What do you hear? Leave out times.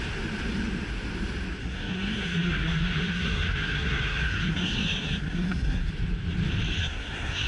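Snowboard sliding and carving over groomed snow, the scrape of the board swelling and fading with each turn, with wind rushing over the action camera's microphone.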